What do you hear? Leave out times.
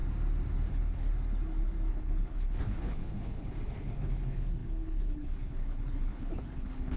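Diesel engine of a grab lorry heard from inside the cab: idling.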